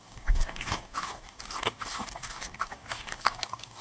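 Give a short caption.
A corgi chewing and crunching raw food, bite after bite, in runs with short pauses.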